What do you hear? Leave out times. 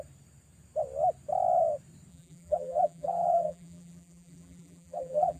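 Spotted dove cooing.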